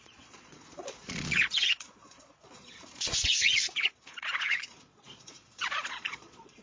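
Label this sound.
budgerigar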